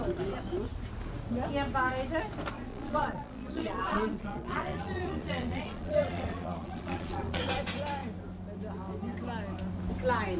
Cologne, Sudermanplatz, Deutschland - Market
At the market stand for fowl. Conversations between the market-woman and the clients, the sound of coins, women exchanging recipes how to prepare maize-fed chicken.